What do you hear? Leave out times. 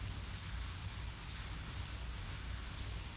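Iwata Eclipse HP-CS gravity-feed airbrush spraying a test swatch of mixed paint.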